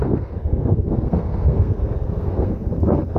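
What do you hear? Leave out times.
Wind buffeting the microphone.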